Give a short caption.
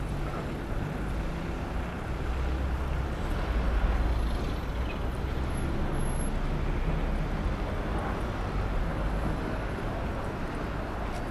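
Road traffic.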